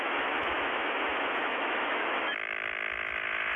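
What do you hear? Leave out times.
Dial-up modem connecting over a telephone line.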